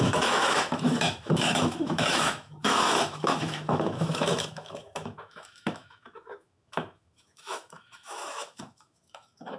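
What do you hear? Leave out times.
Packing tape being pulled off its roll and pressed onto a cardboard box: two long stretches of noisy tape unrolling, with scattered knocks and rustles of the box being handled between them.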